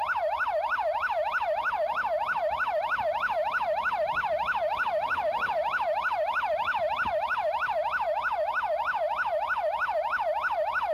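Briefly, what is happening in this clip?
Emergency-vehicle siren in a fast yelp, its pitch sweeping up and down rapidly over and over at a steady level.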